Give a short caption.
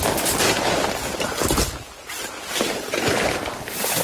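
A folding camp cot with a metal frame being carried in and set down on a tent's plastic groundsheet: rustling and shuffling with a few knocks of the frame.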